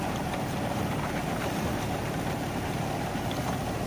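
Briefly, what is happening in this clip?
Deutz-Fahr Agrolux 80 tractor's diesel engine running steadily under load, driving a Shaktiman Tusker rotavator whose tines churn soil and chopped banana stalks.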